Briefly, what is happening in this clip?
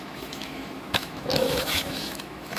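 Cardboard box and clear plastic tray of a RAM kit being handled and opened.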